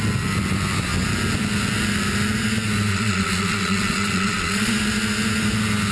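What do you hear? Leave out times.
FPV quadcopter's electric motors and propellers buzzing in flight.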